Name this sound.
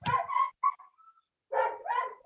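dog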